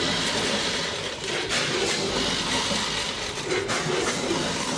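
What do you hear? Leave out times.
A 10-head multihead weigher running with fried dough twists: the twists rattle through the vibrating feed pans and hoppers while the hopper gates clack open and shut at irregular moments.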